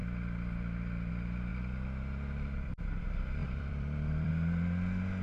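Motorcycle engine running steadily, then pulling away: the engine note rises as it accelerates and levels off. The sound breaks off for an instant about two and a half seconds in.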